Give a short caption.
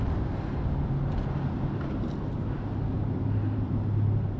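Steady wind noise on the microphone over the wash of surf, with a low steady hum underneath.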